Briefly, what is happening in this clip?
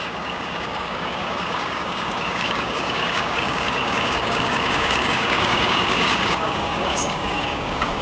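Class 52 'Western' diesel-hydraulic locomotive.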